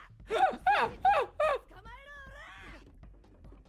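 A high-pitched voice giving four short, loud cries, each falling in pitch, over the first two seconds, then a quieter voice.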